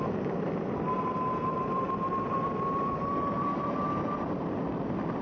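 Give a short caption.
Inboard electric skateboard rolling: a steady rush of wind and wheel noise.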